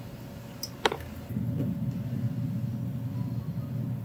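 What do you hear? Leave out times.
Ceramic pet water fountain running: water from its spout pours steadily into the bowl with a low rumble, over a faint steady pump hum.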